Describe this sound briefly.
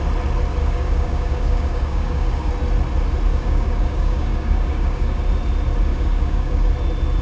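MD500C helicopter's turbine and main rotor running steadily as it hovers and sets down on a ship's helideck.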